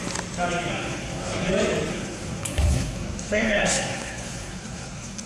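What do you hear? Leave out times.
Indistinct talk of a few people in a large, echoing gym hall.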